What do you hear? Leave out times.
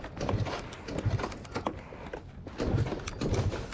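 Yamaha JOG Aprio's 50 cc two-stroke scooter engine being cranked again and again, firing only in uneven, sputtering bursts with short pauses: it is hard to start.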